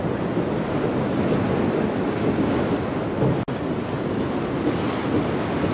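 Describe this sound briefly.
Autorack cars of a freight train rolling slowly past through a speed restriction: a steady rumble of steel wheels on rail.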